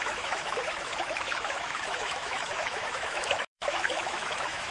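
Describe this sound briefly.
Steady trickling and bubbling of aquarium water.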